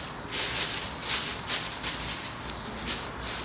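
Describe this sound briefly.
Thin plastic bag crinkling and rustling in irregular bursts of crackle as gloved hands handle and smooth it flat.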